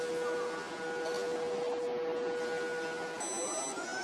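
Automatic blood pressure monitor's air pump running with a steady hum as it inflates the arm cuff, stopping about three and a half seconds in once the cuff reaches full pressure; a brief high-pitched tone follows near the end.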